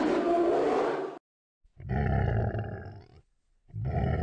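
Polar bear roaring: one rough, noisy call about a second and a half long, followed by two shorter, deeper calls about two and four seconds in.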